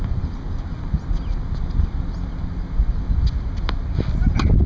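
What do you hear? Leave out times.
Wind rumbling on the microphone, with sharp knocks of tennis balls on racquet strings and the hard court now and then.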